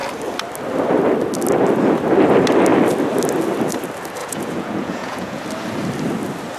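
Wind on the microphone and skis sliding on packed snow. The noise swells louder about one to three seconds in.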